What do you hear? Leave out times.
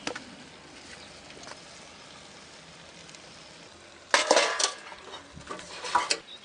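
Wooden spatula scraping and stirring a thick roast in an earthenware pot.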